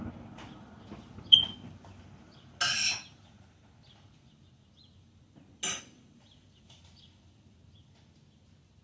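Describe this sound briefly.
Small outdoor birds chirping and twittering.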